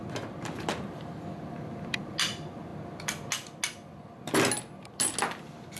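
Sharp clicks and small clatters of metal and plastic parts being handled while a Lonex L4 (M4A1) airsoft electric gun is taken apart with a screwdriver, about ten in all, with a longer rattle about four and a half seconds in.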